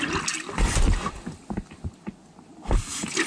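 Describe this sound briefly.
Double-bladed kayak paddle strokes.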